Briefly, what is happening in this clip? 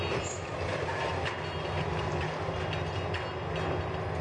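Heavy demolition machinery at work: a diesel engine running with a steady low drone, under frequent metallic knocks and clanks.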